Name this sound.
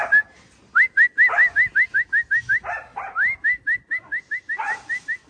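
whistle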